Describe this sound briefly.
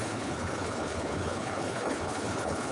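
A cleaver chopping a green chili on a wooden cutting board.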